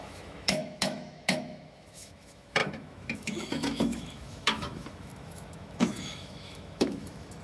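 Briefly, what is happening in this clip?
Metallic knocks and clanks on a stainless-steel tanker top and its expanded-metal catwalk.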